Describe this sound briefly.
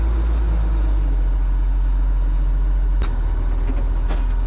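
Wheel loader's diesel engine running loud from inside the cab as the machine is driven, its speed stepping up and down several times.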